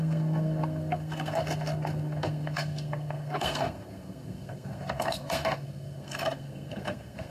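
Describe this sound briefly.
Plastic toy packaging being handled and pried at to free a Bakugan figure.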